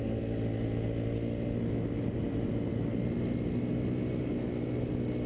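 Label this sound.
go-kart engine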